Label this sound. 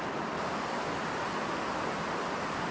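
weir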